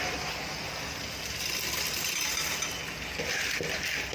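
Soaked basmati rice being tipped off a steel spoon into a steel pressure cooker of masala: a soft wet rustle, then a few light clicks and knocks of the spoon against the pot near the end.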